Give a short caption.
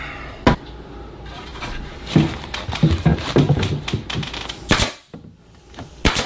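Knocks, thuds and wood scraping as a pine board is pried off the wall-ceiling joint.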